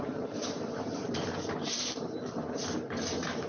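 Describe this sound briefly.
Scattered knocks and clatters of kitchen work, among them a kitchen knife set down on a wooden chopping board, with short rustles between them over a faint steady hum.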